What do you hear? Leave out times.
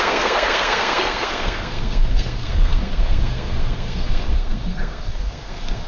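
Wind buffeting the microphone in gusts.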